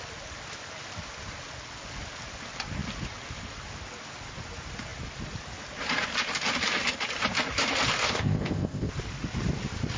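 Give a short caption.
Low wind rumble on the microphone over trickling water.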